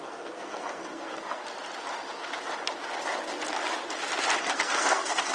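A horse's hoofbeats on arena sand under a rider, growing louder as the horse comes close and passes by in the last couple of seconds.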